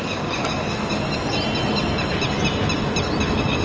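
Birds chirping, many short high chirps one after another, over a steady low background din.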